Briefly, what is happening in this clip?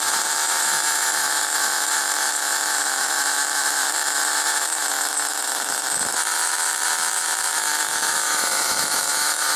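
Small glow-fuel nitro RC car engine running steadily with its low-speed needle leaned out, which makes it run hotter.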